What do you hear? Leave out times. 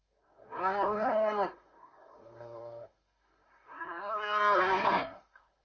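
Dairy cows mooing over and over.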